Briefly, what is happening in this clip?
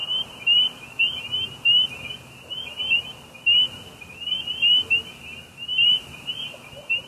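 Night chorus of crickets and frogs.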